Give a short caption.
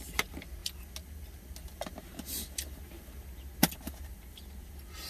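Plastic lunch container being handled and its lid fitted, giving several sharp clicks and knocks.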